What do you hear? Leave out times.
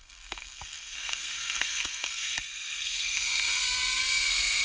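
Zipline trolley pulleys running along the steel cable.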